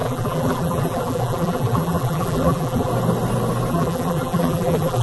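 A steady low hum of background noise that does not change.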